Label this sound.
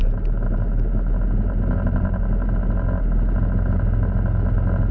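jet ski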